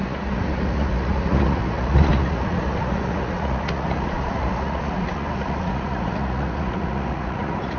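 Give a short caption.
Steady engine and tyre noise inside a moving car's cabin.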